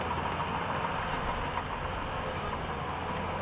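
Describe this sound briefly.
Diesel engines of heavy earthmoving machinery running steadily, with small shifts in engine pitch.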